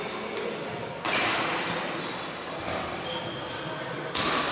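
Badminton rackets striking the shuttlecock during a rally: two sharp hits, about a second in and near the end, each followed by a long echo from the large hall.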